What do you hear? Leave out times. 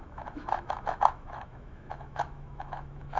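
Plastic puzzle cube being turned by hand: runs of quick, light clicks as its layers are twisted. The cube is freshly lubricated and being broken in.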